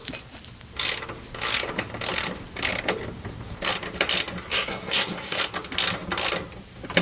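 Socket ratchet wrench clicking in a run of short back-and-forth strokes, about two a second, starting about a second in, as a 15 mm skid plate bolt is turned out.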